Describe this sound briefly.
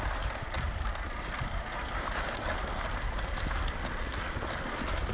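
Electric mountain bike being ridden over a rough dirt trail: continuous tyre and trail noise with frequent rattles and knocks from the bike over bumps, and wind buffeting the microphone.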